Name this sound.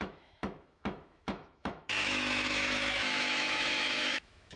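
power tool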